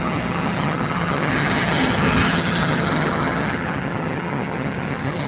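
Street traffic on wet pavement: a steady hiss of tyres, swelling as a car passes about one and a half seconds in, then easing off.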